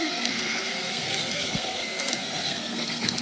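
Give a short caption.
Two children's battery-powered ride-on toys, a Power Wheels Dodge truck and a toy tractor, driving along together. Their small electric motors and plastic gearboxes whir and rattle steadily.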